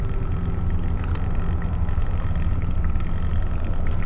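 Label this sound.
fishing cast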